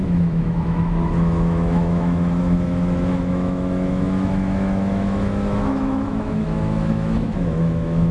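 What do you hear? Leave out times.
Porsche 944 Spec race car's four-cylinder engine heard from inside the cockpit, running hard at racing speed.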